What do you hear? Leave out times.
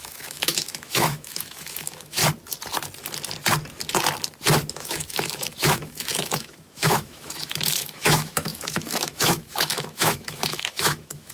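Hands pressing, poking and pulling apart a large mass of fluffy slime in a glass bowl.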